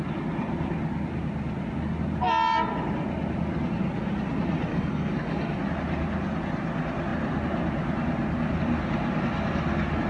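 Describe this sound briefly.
Locomotive horn of an approaching express train.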